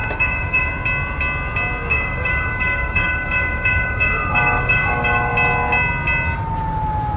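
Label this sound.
railroad crossing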